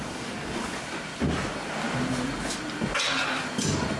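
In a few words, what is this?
voice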